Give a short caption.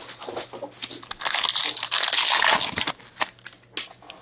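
Foil pack of 2017-18 Upper Deck Ice hockey cards crinkling as it is pulled from the box.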